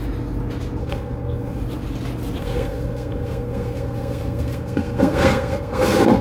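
Objects being handled and set into a fabric sling bag: a few soft rustles and knocks near the end, the loudest a single sharp knock.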